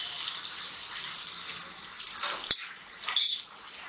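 Tomato-onion masala sizzling in oil in a pan, a steady hiss that fades over the first two seconds or so: the masala has been fried until the oil separates. Near the end a spatula clicks and clinks against the pan a couple of times.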